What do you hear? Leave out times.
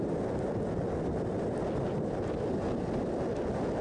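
Steady wind rush over the microphone of a 2007 Triumph Sprint ST 1050 at road speed.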